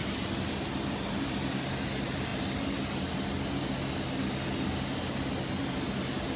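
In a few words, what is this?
spray gun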